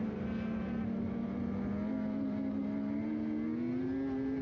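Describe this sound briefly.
Snowmobile engine running at speed along a trail, one steady note that climbs slowly as the sled gathers speed.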